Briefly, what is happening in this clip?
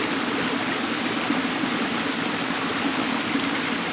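Steady hiss of light rain and of water running down a stone footpath.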